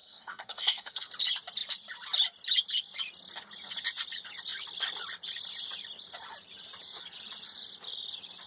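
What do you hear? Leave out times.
A flock of budgerigars chattering nonstop: a dense, busy mix of high chirps and warbles from many birds at once.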